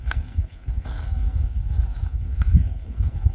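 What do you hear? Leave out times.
Teeth gnawing at a twisted aluminium wire cable, with a few faint clicks of the strands. Under it, a low, uneven rumble of wind on the microphone and a steady high insect buzz.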